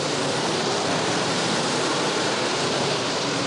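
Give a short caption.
A pack of IMCA Modified dirt-track race cars running at speed, their V8 engines blending into one steady wash of engine noise with faint wavering pitches as cars pass.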